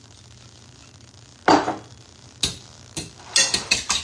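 A metal utensil knocking and clicking against a pan of beaten raw eggs. One sharp knock comes about one and a half seconds in, then a couple of single clicks, then a quick run of clicks near the end as the eggs are beaten.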